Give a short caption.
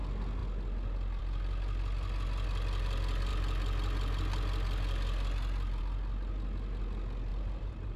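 Old pickup truck running in four-wheel high on a rough dirt road.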